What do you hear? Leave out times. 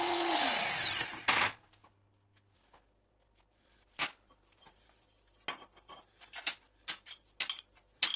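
Workshop sounds of metal parts and power tools. Scattered clinks and knocks come first.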